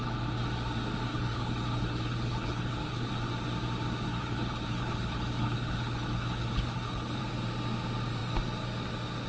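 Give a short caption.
Single-engine propeller plane in flight: a steady engine and propeller drone with a strong low hum that holds constant.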